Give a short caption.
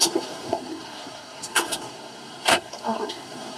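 About four sharp clicks from hands handling wires, a 9-volt battery snap clip and a fan motor's copper-wound stator.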